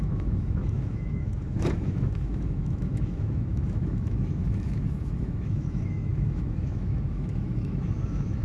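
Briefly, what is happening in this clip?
Steady low rumble of a vehicle on the move, with engine, tyre and wind noise.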